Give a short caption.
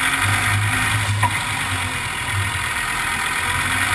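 Land Rover Defender 90 engine idling steadily.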